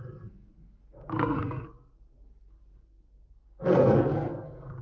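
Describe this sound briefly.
Male lion roaring.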